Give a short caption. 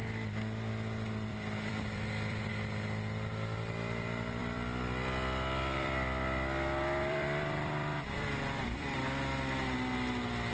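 KTM RC8R sportbike's V-twin engine at track speed, its pitch climbing under hard acceleration and dropping again, over and over, with brief breaks at the gear changes.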